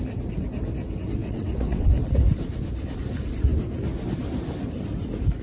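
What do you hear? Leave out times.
Wax crayon rubbing on paper in quick up-and-down coloring strokes, a steady scratchy sound. A few dull thumps on the table stand out above it.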